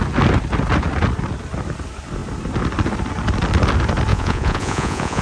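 Wind buffeting the microphone on a boat running at speed across open water, a heavy uneven rumble, with the boat's engine and rushing water underneath.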